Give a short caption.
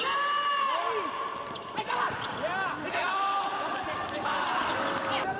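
Futsal play on an indoor court: the ball being kicked and bouncing, with many short rising-and-falling squeaks typical of players' shoes on the sports floor.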